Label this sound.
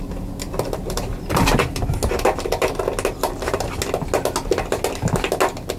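cat scratching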